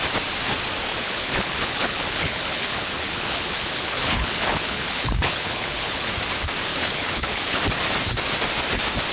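Loud, steady static hiss that drowns out everything else, with a few faint clicks scattered through it.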